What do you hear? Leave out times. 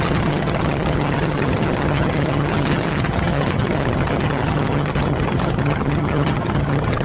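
Motorcycle under way, wind rushing over the microphone with the engine running beneath it, easing gradually as the bike slows from about 94 to 49 on the speedometer.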